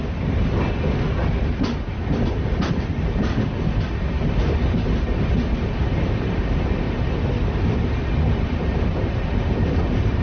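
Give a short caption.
Moving passenger train heard from an open window or door of its own coach: a steady rumble of wheels on the rails, broken by irregular clicks and clacks as the wheels pass rail joints.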